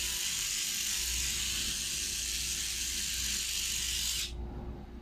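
Small pen-style electric pet trimmer running steadily as it clips the hair on a Yorkshire terrier's ear, cutting off abruptly about four seconds in.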